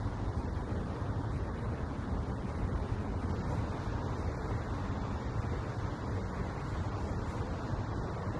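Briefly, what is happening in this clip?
ICE 4 high-speed electric multiple unit approaching.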